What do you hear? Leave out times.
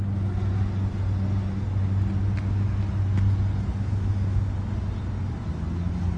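Steady low mechanical hum with an outdoor noise wash.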